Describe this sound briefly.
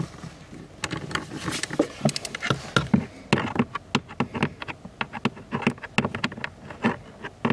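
A hand ratchet with a socket clicking in repeated quick runs as it tightens down a plastic fuse box, with knocks and rattles from the box being pushed into its mount.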